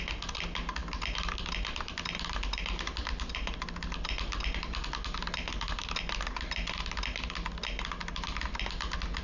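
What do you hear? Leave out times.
Fast typing on a Tofu 60 mechanical keyboard with lubed, filmed Everglide Dark Jade tactile switches, a brass plate and PBT OEM blank keycaps.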